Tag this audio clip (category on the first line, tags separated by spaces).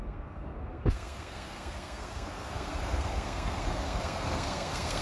Soundscapes > Urban
bus passing